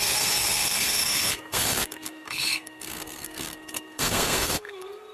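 Milling machine cutting an aluminium block with flood coolant spraying: a loud steady rush of cutting and spray noise that cuts off about one and a half seconds in. After that, quieter handling sounds with small clicks and two short loud rushes of noise.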